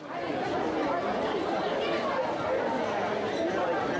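Spectators chattering: many overlapping voices with no clear words, with a momentary drop in level just after the start.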